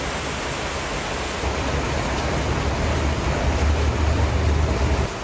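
Steady hiss of rain falling. From about two seconds in until near the end, a louder low rumble runs underneath it.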